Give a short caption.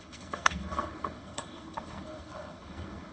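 A few sharp, scattered clicks and taps, irregularly spaced, over a faint background.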